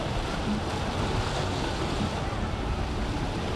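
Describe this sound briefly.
Steady rush of churning water and wind on the microphone, with a yacht's engines running underneath.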